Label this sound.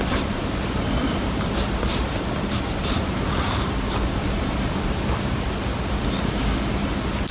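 pencil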